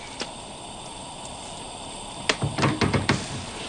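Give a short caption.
A foot kicking against a wooden desk: a series of heavy thumps that come irregularly, some single and some in quick rattling clusters.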